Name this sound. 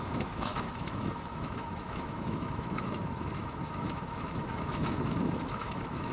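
wind noise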